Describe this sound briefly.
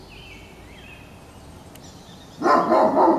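Great Pyrenees dogs barking in volleys of rapid barks, some runs a few barks long and some a single bark, with short pauses between them.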